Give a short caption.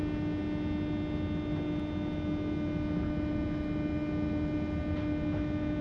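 Inside a JR West 201 series electric train.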